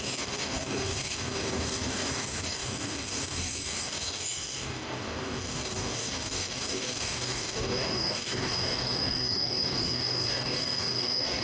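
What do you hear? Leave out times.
Double-stack intermodal freight cars rolling past at speed, with a steady rumble and rattle of steel wheels on rail.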